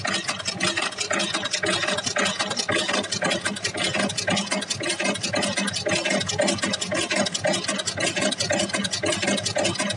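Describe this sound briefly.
Automatic chain-making machine running at speed, a dense, rapid, even metallic clatter as it bends and forms wire into chain links.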